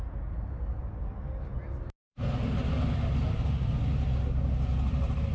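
Car engine and exhaust running steadily, with faint voices underneath. The sound cuts out briefly about two seconds in and comes back louder, with a heavier low rumble.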